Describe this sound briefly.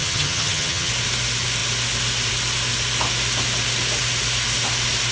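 Ground beef frying with onions and green bell peppers in an enamelled cast-iron pot: a steady sizzling hiss, with a low steady hum underneath.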